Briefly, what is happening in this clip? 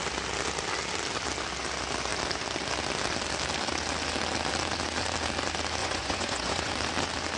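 Steady rain falling on garden plants, an even hiss.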